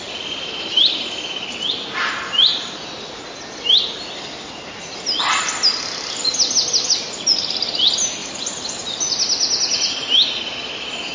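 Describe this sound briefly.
Songbirds calling in forest: short high chirps, quick sweeping notes and rapid trills repeating over a faint steady background.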